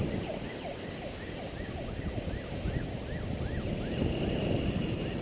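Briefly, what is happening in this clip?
Wind rushing over the microphone as a paraglider glides in low on final approach to land.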